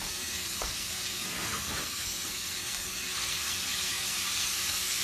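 Sliced onions sizzling in hot oil in a skillet, a steady hiss as their water cooks off, with a few light knocks as they are stirred.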